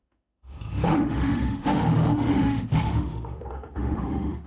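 Lion roaring: a run of loud, rough roars, about one a second, from the 3D lion's recorded sound.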